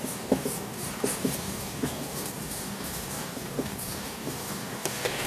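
Marker writing on a whiteboard: a run of short, separate pen strokes and small ticks as a word is written out.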